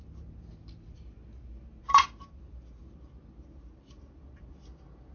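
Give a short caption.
Metal parts of a rusty Boston hand-crank pencil sharpener being handled and taken apart.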